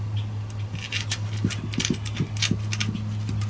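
Small rock tumbler electric motor, its shaft bushings freshly cleaned and oiled, starting about a third of half a second in and running with a steady low electrical hum. Light clicks and taps of the motor being handled come over the hum.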